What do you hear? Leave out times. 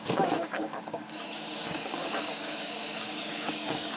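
A few light knocks.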